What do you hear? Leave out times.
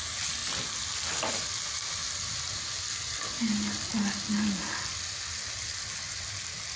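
Chicken wings and potatoes sizzling on a hot baking tray: a steady, faint hiss, with a few light clicks.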